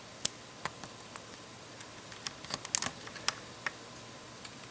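Small plastic LEGO pieces clicking as 1x1 round plates are stacked and snapped onto a brick assembly. A dozen or so sharp clicks, a few spread out at first, then a quicker run from about two and a half seconds in.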